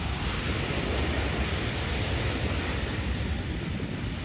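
Boeing C-17 Globemaster III's four turbofan jet engines at high thrust on the runway: a loud, deep, rushing roar that builds over the first second and then holds steady.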